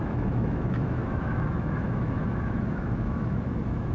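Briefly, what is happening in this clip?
Union Pacific diesel-electric freight locomotives running as the train moves away, a steady low engine drone that slowly fades, with a few sharp clicks.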